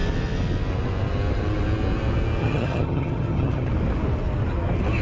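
Simson moped's small two-stroke engine running steadily at speed, heard onboard the bike.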